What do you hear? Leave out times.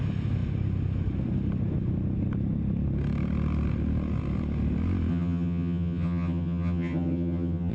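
Race quad (ATV) engine running hard at speed on a dirt track, revving up and down as the throttle opens and closes, with rattles from the chassis over bumps.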